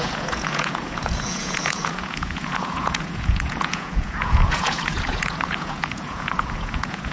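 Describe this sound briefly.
Light rain: raindrops ticking irregularly and scattered over a faint steady hiss.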